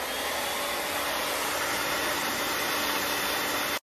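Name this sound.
hair dryer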